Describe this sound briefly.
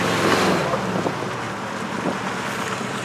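Rally car engine heard from inside the cabin, revving up and down through the gears as the car accelerates.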